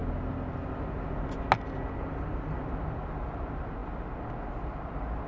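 Steady low rumble of a car's engine and tyre noise, heard from inside the cabin while driving, with one sharp click about one and a half seconds in.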